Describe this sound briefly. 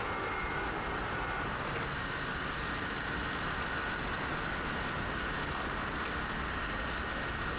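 Steady outdoor rumble of road traffic mixed with construction machinery.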